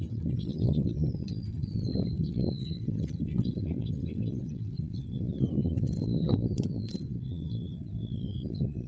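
Wind buffeting the microphone in an uneven low rumble, with a bird repeatedly giving short downward-sliding whistles over it and a steady high-pitched hum behind.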